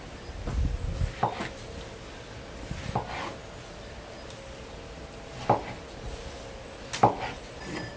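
Kitchen knife cutting soft peeled tomatoes on a thick wooden chopping board, the blade knocking the wood about five times, one every second or two.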